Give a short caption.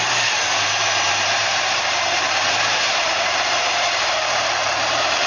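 Tatra 813 8x8 trial truck's diesel engine working hard under load on a steep climb, a loud, steady racket with whining tones that rise, hold and fall with engine speed.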